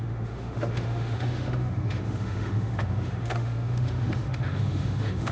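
Engine and road noise inside a moving car's cabin: a steady low drone that grows louder about half a second in as the car pulls away. A few scattered light clicks or knocks sound over it.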